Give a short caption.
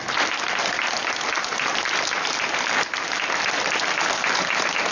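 Audience applauding, many hands clapping densely.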